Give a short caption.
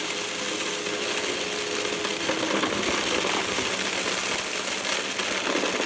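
Bagged Riccar upright vacuum cleaner running steadily over carpet, with a steady motor whine and hiss.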